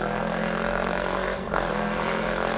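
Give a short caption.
A 250 cc sport motorcycle ridden with its exhaust removed: a loud, raspy engine note that climbs through the revs and drops at each gear change, with a few sharp pops.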